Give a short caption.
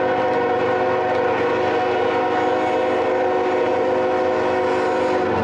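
Norfolk Southern freight diesel locomotive's multi-note air horn blowing for a road crossing.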